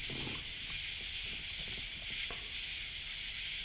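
Steady high-pitched whine over a hiss, with a faint tick about two and a half seconds in.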